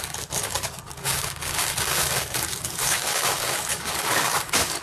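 Plastic packaging crinkling and rustling on and off as a wrapped parcel is handled and opened, with one sharper crackle near the end.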